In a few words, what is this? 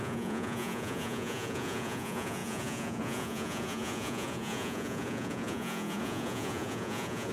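car engine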